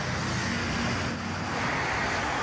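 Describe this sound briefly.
Steady motor-vehicle noise: an engine running with road traffic sound, loud and continuous.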